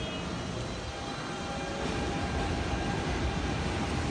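New York City subway N train pulling into the station: a steady rumble of wheels on rail that grows louder about halfway through, with a faint whine over it.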